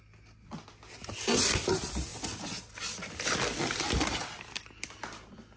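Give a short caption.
Cardboard TV box and styrofoam packing being handled, as hands reach in between the flaps and foam.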